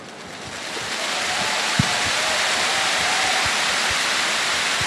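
A steady rushing noise like heavy rain or running water swells in over about the first second and then holds, with a few faint low thumps beneath it.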